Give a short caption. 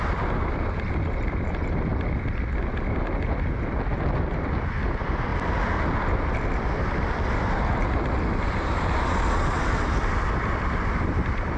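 Steady wind and road rumble from riding a bicycle, picked up by a frame-mounted microphone in a furry windshield.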